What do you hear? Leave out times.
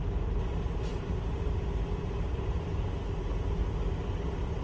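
Steady low rumble of a semi-truck's diesel engine running, heard inside the cab, with a few faint clicks.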